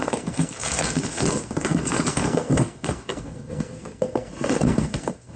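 Plastic bags and plastic containers crinkling and knocking together as a hand rummages through a tub of supplies, in irregular rustles and clicks.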